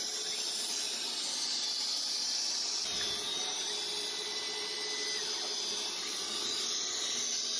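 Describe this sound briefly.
Tormach PSG612 surface grinder with a Norton 5SG 46H wheel grinding the steel top of a magnetic chuck flat under mist coolant.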